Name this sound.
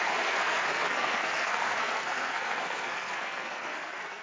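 applause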